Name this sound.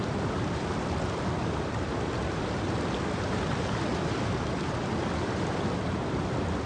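stream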